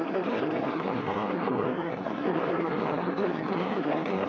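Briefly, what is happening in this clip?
A steady, dense roar of bomber engines mixed with a continuous clatter of machine-gun fire.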